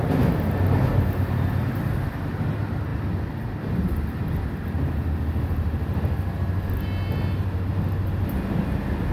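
Diesel railcar running at speed, heard from inside the passenger cabin: a steady low engine hum over the rumble of wheels on rail. A brief high-pitched ring comes about six and a half seconds in.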